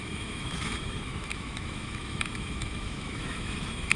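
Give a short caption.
Suzuki V-Strom 1000's V-twin engine running at low speed on a wet gravel road, mostly covered by a steady wind rumble on the microphone.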